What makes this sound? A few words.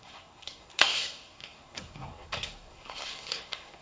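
insulation batts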